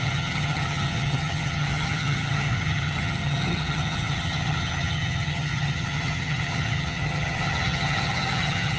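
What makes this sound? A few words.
tractor engine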